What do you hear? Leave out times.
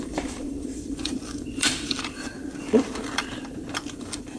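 Scattered clicks, knocks and rag rustling from gloved hands prying at the stuck fuel rail and injectors of a Ford Mustang GT's V8.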